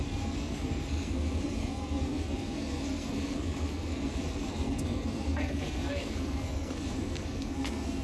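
Steady low engine and tyre rumble inside a van's cabin at highway speed, with a brief vocal sound about five seconds in.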